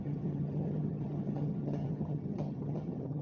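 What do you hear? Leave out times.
Passenger train running on the track, heard from aboard a coach as it pulls out of a station and gathers speed.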